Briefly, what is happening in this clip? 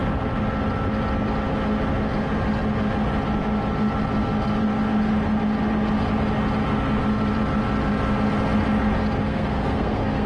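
Diesel-electric locomotive engine running steadily under load at speed, with rumble from the moving train.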